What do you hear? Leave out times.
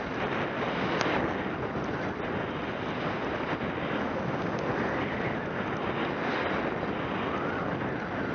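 Wind rushing over a skier's camera microphone during a downhill run, mixed with the steady scrape of skis over packed, groomed snow.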